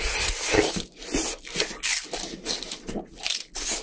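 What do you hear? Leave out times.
Close-miked crunching and chewing of fried chicken: irregular crisp crunches as the coated fried drumstick is bitten and torn, with chewing between bites.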